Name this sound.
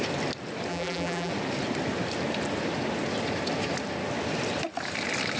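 water stream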